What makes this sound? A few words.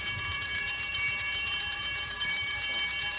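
altar bell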